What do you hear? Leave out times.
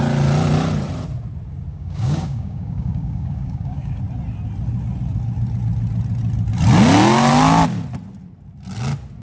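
Rock bouncer buggy engines revving hard in about six bursts, each pitch sweeping sharply up and falling back, as the buggies claw up a steep rock and dirt hill. Between the bursts the engines run lower.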